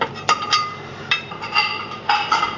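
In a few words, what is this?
impact wrench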